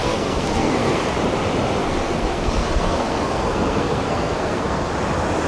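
Ocean surf washing onto the beach, a steady rush of waves, with some wind on the microphone.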